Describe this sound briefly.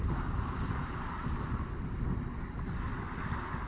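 Small waves lapping and washing on a sandy shore.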